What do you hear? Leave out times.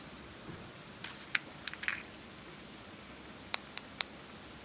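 Small plastic glitter jars being handled and tapped while glitter is sprinkled out: scattered sharp clicks.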